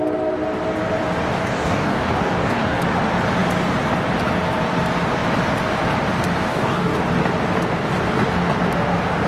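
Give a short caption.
New Jersey Transit multilevel passenger train passing.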